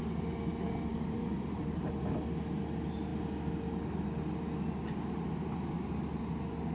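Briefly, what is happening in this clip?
Tata Hitachi crawler excavator's diesel engine running steadily under load as it digs and swings a full bucket of earth.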